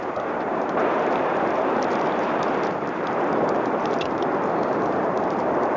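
Volcanic eruption sound: a steady rushing roar with faint scattered crackles, growing a little louder about half a second in.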